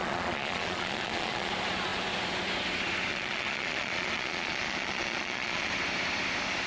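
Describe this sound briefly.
Power tiller's single-cylinder diesel engine running steadily, driving a small rice mill while it mills rice.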